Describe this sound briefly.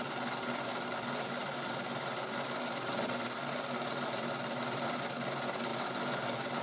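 Small electric motor of a 1980s Nikko America Mighty Washer toy washing machine running its fast spin (dry) cycle, the drum spinning very fast.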